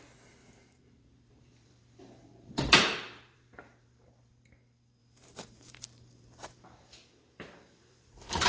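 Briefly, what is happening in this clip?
Kitchen appliance doors being handled.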